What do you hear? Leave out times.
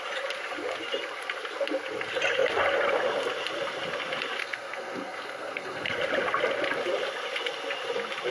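Scuba regulator breathing heard underwater.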